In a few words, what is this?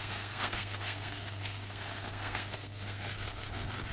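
paper towel rubbing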